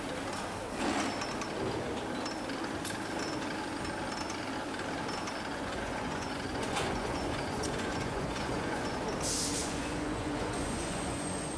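Factory assembly-line machinery: a steady mechanical din from conveyors and machines, with a few sharp metallic knocks.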